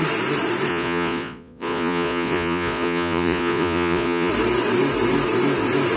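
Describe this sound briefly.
Electric mixer grinder running, grinding rice batter.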